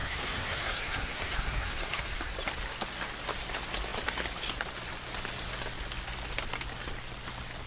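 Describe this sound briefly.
Nature ambience of rain, birds and insects.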